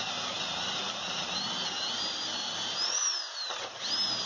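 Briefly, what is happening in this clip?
A 14.4-volt cordless drill, running off a 20-volt lithium battery pack through an adapter, boring into oak with a 1-inch spade bit. The motor whine rises and falls in pitch as the bit bites and frees.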